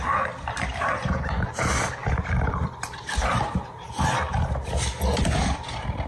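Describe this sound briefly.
Pit bull-type dog growling in short, irregular bursts close to the microphone.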